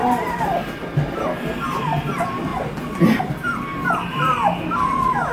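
Two-week-old white German Shepherd puppies whimpering and squeaking: a string of short, falling, high calls that come thicker and faster from about two seconds in.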